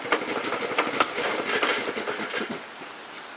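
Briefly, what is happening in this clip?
1920 Briggs & Stratton Flyer's single-cylinder motor-wheel engine being started.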